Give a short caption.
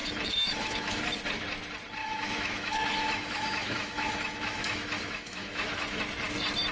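Metal clicks and clinks of an open-end wrench on the adjusting screws and lock nuts of an earloop mask machine. A steady machine hum runs underneath.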